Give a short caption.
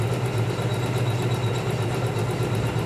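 Computerized embroidery machine stitching, its needle going up and down in a fast, even rhythm over a steady motor hum.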